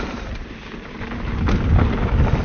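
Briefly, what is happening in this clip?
Wind buffeting an action camera's microphone, with a mountain bike's knobby tyres rolling over a dirt singletrack trail.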